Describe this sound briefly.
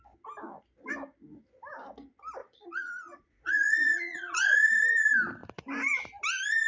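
Husky puppies about 25 days old crying in a rapid string of high-pitched whines and yelps, each cry rising and falling in pitch.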